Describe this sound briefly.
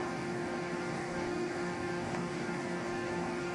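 Okuma Multus B400-W multitasking CNC lathe running a program under power: a steady machine hum with several steady whining tones from its spindle and axis drives, unchanging throughout.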